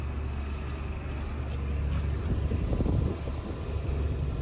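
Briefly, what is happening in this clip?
John Deere farm tractor's engine running steadily, heard from inside the cab.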